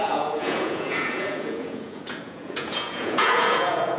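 Iron weight plates and an EZ curl bar clinking and knocking as the loaded bar is handled, with voices talking over it.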